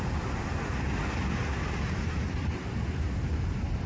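Strong wind buffeting the microphone as a steady rumble, over the wash of waves breaking on a sandy beach.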